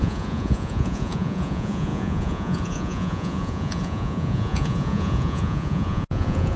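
Metal serving tongs clicking lightly against roasted clam shells a few times, over a steady low background rumble.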